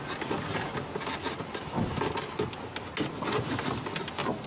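Plastic trim pry tools working at a car's dashboard trim surround, with scattered light clicks and taps, the sharpest about three seconds in.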